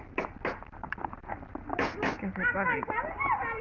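Chunks of vegetable dropped by hand into a pot of simmering broth, a string of sharp plops and knocks, the two loudest about halfway through, followed by quiet talking.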